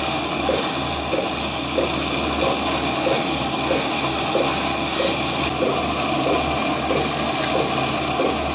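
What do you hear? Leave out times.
Wood lathe running while a hand-held chisel cuts the spinning wooden blank: a steady hiss of cutting.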